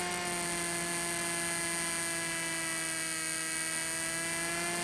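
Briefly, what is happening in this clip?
Electric pusher motor and propeller of a Tek Sumo foam flying wing, heard from its onboard camera in flight: a steady droning whine that drifts in pitch with the throttle.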